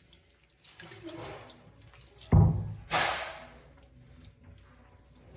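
Water sloshing and splashing in a shallow tub as a spider monkey scrubs herself with a wet washcloth. A dull thump comes about halfway through, followed at once by the loudest splash.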